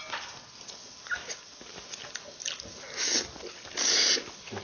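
A person slurping thin cold noodles in spicy gochujang sauce (yeolmu bibim-guksu) off chopsticks: two short slurps about a second apart, the second louder. A few faint clicks come before them.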